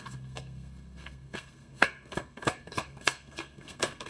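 A tarot deck being shuffled by hand: a quick run of card flicks and slaps that gets louder and faster about halfway through.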